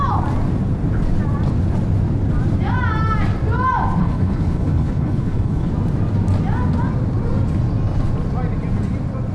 The Old Market, Hereford, UK - sequence
A sequence of sounds captured during a walk in the city centre of Hereford. I start in the Old Market, then to the High Road shopping area, through the Cathedral and finally Bishop's Mradow and King George V Playing fields.
MixPre 3 with 2 x Rode NT5s
England, United Kingdom, April 2019